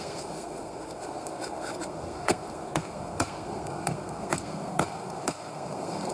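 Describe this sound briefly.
Wooden baton striking the spine of a Fallkniven Idun knife to drive the blade through a log.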